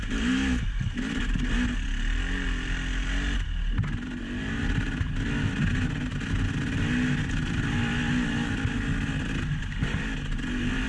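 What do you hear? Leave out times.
A motor vehicle's engine running continuously at a fairly steady speed.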